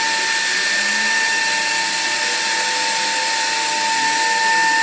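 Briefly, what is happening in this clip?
CNC router cutting wood: a loud, steady high whine over the hiss of the cutter.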